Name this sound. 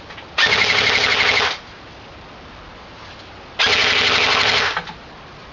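airsoft rifle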